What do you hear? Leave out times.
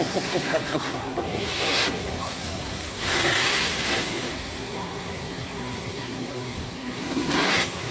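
Truckmount carpet-cleaning extraction wand (Saiger's Zipper wand) on hot-water extraction passes over commercial carpet, a steady vacuum hiss and hum.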